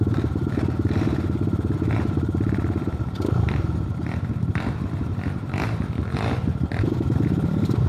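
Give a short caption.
Trail motorcycle engine running while ridden along a rough trail, its revs swelling and easing.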